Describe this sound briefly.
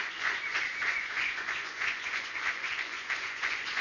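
Live audience applauding, a dense steady clatter of many hands clapping that breaks out at once and keeps going.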